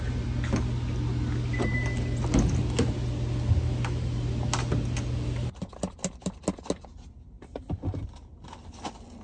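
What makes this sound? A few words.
snack packaging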